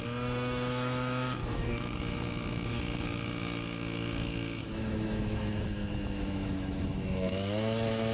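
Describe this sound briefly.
Small motorbike engine under way, its pitch climbing and dropping as the rider speeds up and slows.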